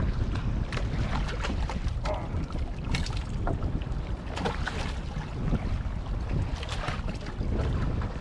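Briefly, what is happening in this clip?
Wind buffeting the microphone over a steady low rumble from a small outrigger boat, with scattered knocks and splashes as a bigeye trevally is landed by hand over the side.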